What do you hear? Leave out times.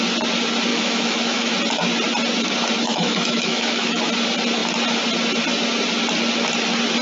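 Steady hiss and low hum of a computer recording setup, dotted with scattered short clicks typical of a mouse and keyboard being worked.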